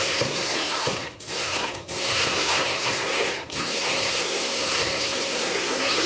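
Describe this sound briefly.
Power grinder grinding down cured fibreglass mat and resin on a car hood. Its whine wavers up and down as the disc bites and eases, and it breaks off briefly several times.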